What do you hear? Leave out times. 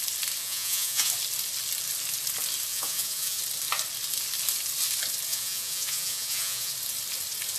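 Julienned carrots and onion sizzling in hot oil in a frying pan, stir-fried with a wooden spatula that scrapes and knocks against the pan now and then.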